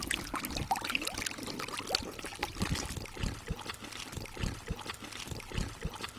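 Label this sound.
water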